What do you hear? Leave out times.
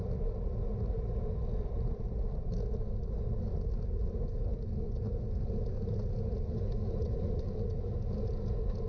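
Wind rushing over a bike-mounted GoPro's microphone while riding at race speed: a loud, steady rumble, with a few faint clicks here and there.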